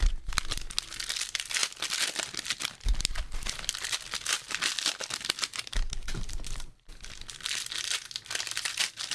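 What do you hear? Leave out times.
Crinkling and tearing of packaging as a box of 2018-19 Panini Prizm NBA cards is opened and its wrapped four-card packs are handled.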